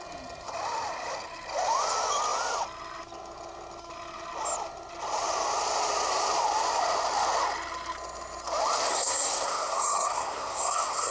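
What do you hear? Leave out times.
Radio-controlled model Panzer IV tank driving over grass.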